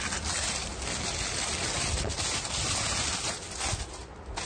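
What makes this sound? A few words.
plastic packaging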